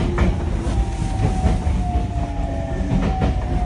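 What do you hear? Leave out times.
Interior running sound of a Senboku 7000 series electric train, whose Hitachi 3-level IGBT VVVF inverter motors give a steady tone that slowly falls in pitch as the train slows.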